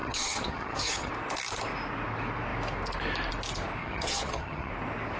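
Small hand ratchet clicking in several short runs as the screws of the brake master cylinder clamp are wound in on the motorcycle handlebar.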